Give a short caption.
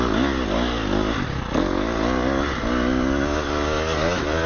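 KTM dirt bike engine revving under load on a steep, rocky hill climb.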